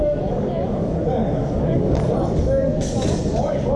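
Continuous talking of several people echoing in a large hall. Near the end, a short, bright burst that fits steel longswords meeting as the two fencers close.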